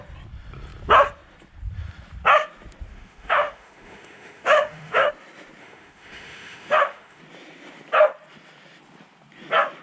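Farm watchdog barking at a passer-by: a quick run of barks at the start, then single barks about every second or so. It is a territorial warning to keep away from the house.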